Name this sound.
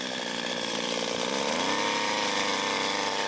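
winch engine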